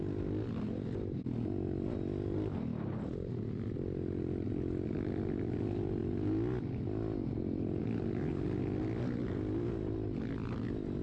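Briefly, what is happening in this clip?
Pit bike's single-cylinder four-stroke engine running close up while riding a dirt trail, its pitch rising and falling continuously as the rider works the throttle.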